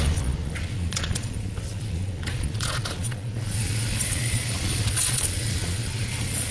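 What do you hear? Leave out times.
Small steel suspension hardware (bolts, nuts and washers) clinking and tapping as it is picked up, set down and fitted into an upper control arm's bushings, in many scattered short clicks over a steady low hum.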